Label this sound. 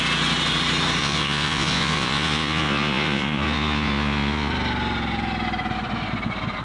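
sawmill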